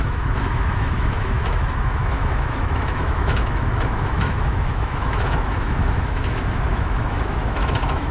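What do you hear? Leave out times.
Riding a bicycle through city traffic, heard from a GoPro on the bike: a steady heavy rumble of wind and road noise.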